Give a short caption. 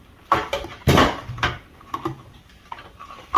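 Hands working a plastic refrigerator water filter housing and its wiring: scattered light clicks, taps and scraping of plastic parts and wires, a few sharper knocks among them. A faint thin steady tone comes and goes underneath.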